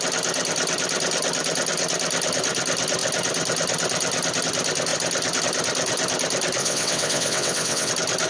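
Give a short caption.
Feiyue multi-needle commercial embroidery machine stitching a design into a hooped garment: a steady, rapid, even clatter of the needle running at speed.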